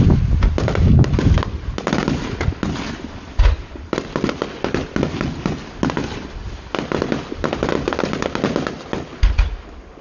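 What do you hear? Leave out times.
Aerial firework shells bursting in rapid succession, a dense run of sharp bangs.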